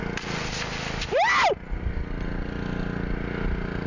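A test-card beep ends just after the start. A loud hiss with a quick rising-and-falling swoop follows, then a gas pressure washer's engine settles into running steadily.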